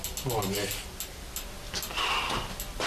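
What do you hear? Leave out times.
Bicycle rear freewheel ratchet clicking in a quick, even run as the rear wheel is turned, among scattered clicks and knocks of handling.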